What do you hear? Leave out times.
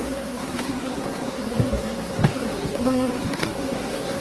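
A colony of western honeybees buzzing in a steady hum around an opened hive, with a few light knocks and clicks from the wooden frames being handled.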